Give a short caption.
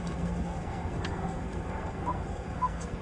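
Road rumble and rattling inside a vehicle's cab as it drives along a dirt road, with scattered knocks and a few short, high beeps.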